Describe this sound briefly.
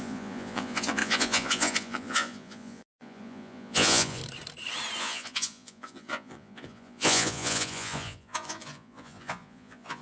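Hand tools, a ratchet and wrenches, clicking and clinking against the bolts of an Integra's rear suspension as the trailing arm is unbolted. The sound comes in short stretches broken by abrupt cuts, over a steady low hum.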